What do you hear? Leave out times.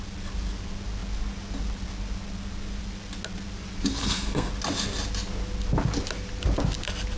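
Kitten's claws catching and scraping on wooden banister spindles as it climbs and paws at them: irregular clicks, taps and short scrapes.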